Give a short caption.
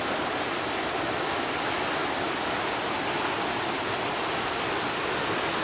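River rapids in a rocky chute: whitewater rushing, a steady, unbroken sound of fast water.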